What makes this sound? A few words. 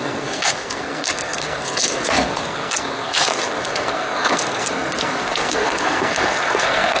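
car door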